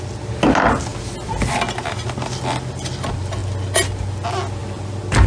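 Parts of a Singer Featherweight 221 sewing machine being handled and set down: a loud metal clunk about half a second in, then three lighter knocks and some scraping as pieces are moved.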